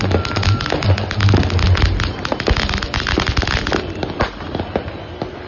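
Ground fountain firework spraying sparks with dense, rapid crackling. After about four seconds the crackling thins to scattered single pops.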